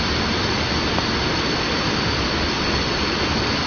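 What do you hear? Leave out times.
Jungle ambience: an even rushing noise with a constant high-pitched whine over it, unchanging throughout.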